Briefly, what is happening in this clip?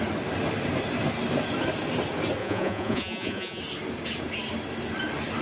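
Loaded coal hopper cars rolling past at speed, a steady rumble with the clickety-clack of wheels over rail joints and occasional faint wheel squeal.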